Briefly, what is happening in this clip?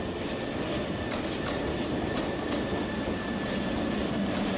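JR 381 series limited express electric train running past, its wheels clacking over rail joints and points, with a steady rumble that grows louder as the cars go by.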